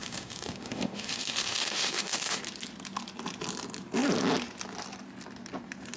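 Crinkling and rustling as hands handle a leather boot over tissue-paper packing, with a short louder burst just after four seconds, then dying away near the end.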